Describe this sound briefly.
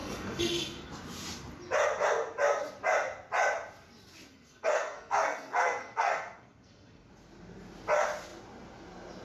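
Golden retriever puppy barking in quick runs of short barks, several runs with pauses between them.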